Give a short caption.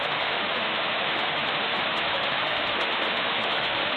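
Small whitewater rapids rushing over rocks in a creek: a loud, steady rush of water.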